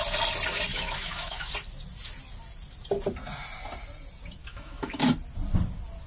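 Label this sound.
water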